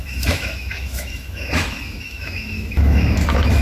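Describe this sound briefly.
Light taps and clicks of garlic being peeled and cut with a knife on a wooden board, over a faint steady chirring of insects.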